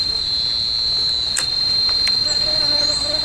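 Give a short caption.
Insects in the swamp forest chirring steadily at one high pitch, with a few brief knocks and rustles from handling in the wooden boat.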